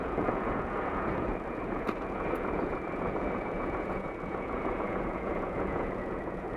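Car driving on the highway, heard from inside the cabin: steady road and tyre noise with engine hum, and a faint whine that slowly falls in pitch as the car slows.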